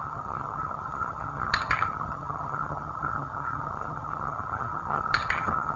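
Training clicker clicked twice, each time as a quick double click (press and release), over steady background noise; the second click comes as the dog steps onto the mat, marking the behaviour.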